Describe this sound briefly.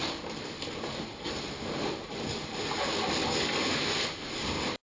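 Rustling and handling of a wheel cover as it is pulled and stretched over a car wheel, with a few light knocks.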